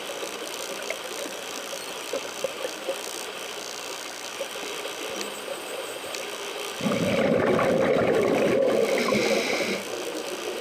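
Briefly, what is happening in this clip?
A scuba diver breathing through a regulator underwater.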